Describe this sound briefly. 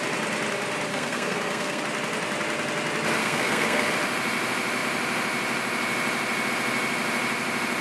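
Offset printing presses running: a steady, loud mechanical din with high whines.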